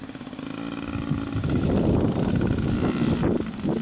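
Small children's dirt bike engine running, growing louder as the bike passes close by, rough and uneven at its loudest, then dropping off near the end as it rides away.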